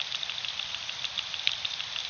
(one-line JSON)
{"title": "Lithuania, river Sventoji hydrophone", "date": "2021-09-11 13:10:00", "description": "Underwater sounds of river Sventoji. Stereo piezo hydrophone.", "latitude": "55.62", "longitude": "25.55", "altitude": "87", "timezone": "Europe/Vilnius"}